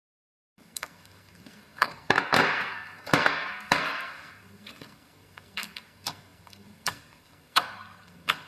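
Fluffy slime made from toothpaste and dish soap being squeezed and poked by hand, starting about half a second in: sharp sticky clicks and pops, with a longer wet squishing stretch about one and a half to three and a half seconds in.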